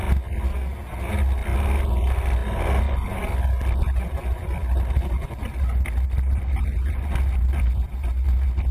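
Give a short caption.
Steady wind rumble and road noise on the microphone of a camera moving along a road, with cars passing close by.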